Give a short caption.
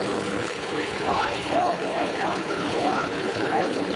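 Several Bandolero race cars' small engines running at speed around the oval, a continuous steady drone with no single sharp event.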